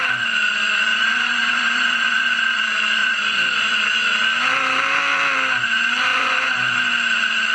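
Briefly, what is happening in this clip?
FPV racing quadcopter's brushless motors and propellers, heard from on board, whining loudly and steadily with the pitch repeatedly rising and falling as the throttle changes.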